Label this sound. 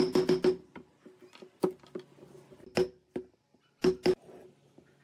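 chisel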